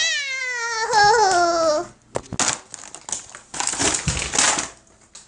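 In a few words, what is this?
handling noise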